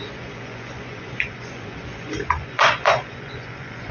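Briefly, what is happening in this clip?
Plastic spoon clicking against the sides of a glass baking dish while stirring a thick, creamy salad: scattered sharp taps.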